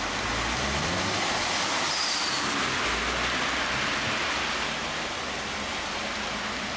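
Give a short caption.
Heavy rain falling steadily on a flooded street.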